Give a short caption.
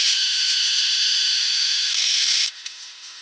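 Electric arc welding.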